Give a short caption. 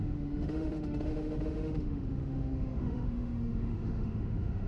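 KTM 150SX single-cylinder two-stroke dirt bike engine being ridden.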